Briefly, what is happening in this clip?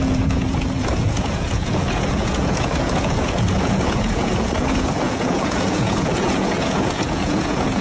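Heavy hailstorm: a dense, steady clatter of hailstones striking, made up of many sharp individual clicks.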